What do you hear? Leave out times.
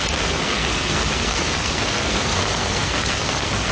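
Steady rain falling and pattering on hard surfaces.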